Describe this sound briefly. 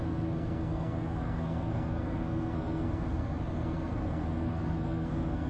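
Steady cabin noise inside a Boeing 737-800 in the climb: its CFM56 jet engines drone with a few steady low hums under the constant rush of airflow.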